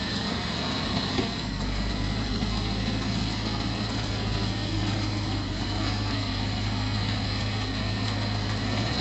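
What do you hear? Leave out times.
A Fiatagri tractor and New Holland small square baler running in the field, with a rapid clattering from the baler. After a short break of silence, the engine of a bale wagon runs steadily while it tilts a stack of square bales upright.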